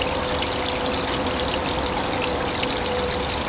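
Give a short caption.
A small waterfall trickling down a rock face: a steady rush of falling water with constant small splashes.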